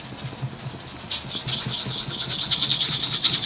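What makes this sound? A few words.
knife sharpening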